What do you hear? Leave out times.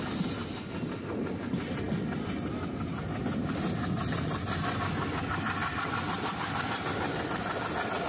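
Kollam–Chennai Egmore Express running, heard from on board: a steady rumble of the coaches with wheels clattering over the rail joints.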